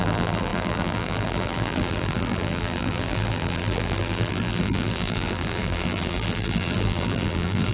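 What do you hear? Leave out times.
A small diesel locomotive and its train of old passenger coaches passing close by on the rails.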